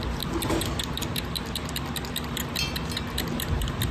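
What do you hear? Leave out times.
A young kitten suckling milk from a feeding syringe.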